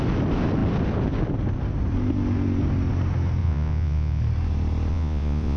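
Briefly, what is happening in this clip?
Suzuki DR-Z400 supermoto's single-cylinder four-stroke engine, recorded on board, revving up and down repeatedly as the bike accelerates out of corners and shuts off into them.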